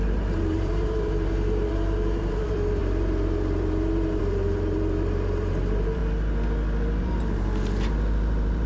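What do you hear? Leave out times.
Skid steer engine running steadily under load, heard from the operator's seat, with a whine whose pitch steps up and down as the loader's hydraulics work the arms and attachment.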